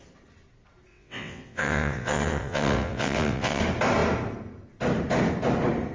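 Hammer driving nails into timber: a steady run of sharp blows, about two a second, starting about one and a half seconds in, with a brief break before they carry on.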